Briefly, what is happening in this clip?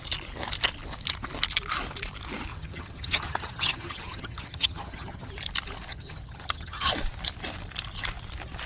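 Close-up eating sounds: chewing and crunching on roasted tandoori chicken, with many short sharp clicks, and fingers tearing the chicken meat.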